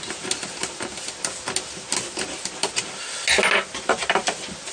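Small metal bolts, nuts and an Allen key clicking and rattling against a carbon-fibre bracket and the plastic transmitter case, with a louder clatter about three and a half seconds in.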